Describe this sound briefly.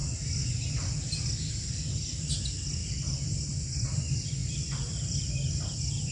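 Outdoor ambience: a steady high-pitched hiss or buzz over a low rumble.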